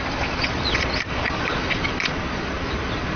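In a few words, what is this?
cat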